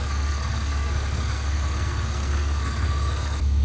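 BMW E36 M3's straight-six engine idling warm, with the thermostat open, while the cooling system is bled at the bleeder screw. It is a steady hum that changes abruptly about three and a half seconds in to a louder, deeper rumble.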